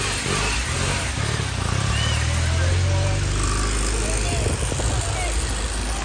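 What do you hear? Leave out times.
A car engine running.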